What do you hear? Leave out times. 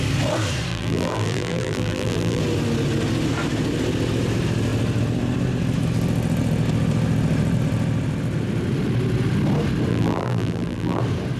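Yamaha YZF-R1 superbike engines, crossplane inline-fours, running at idle with repeated throttle blips, the revs rising and falling over and over.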